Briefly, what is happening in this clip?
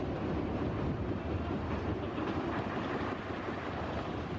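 Wooden roller coaster train running along its wooden track, a loud, continuous rumble and clatter.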